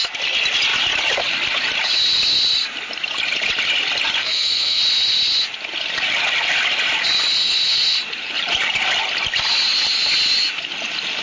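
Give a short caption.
A diver's breathing gear underwater.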